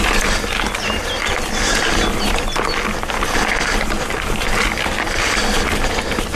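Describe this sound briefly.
Electric mountain bike ridden along a rough dirt singletrack: steady tyre and trail noise with a low rumble, and frequent clicking and rattling from the bike over the bumps.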